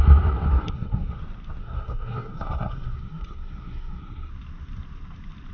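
Wind buffeting the microphone in a low, uneven rumble, over the wash of the sea.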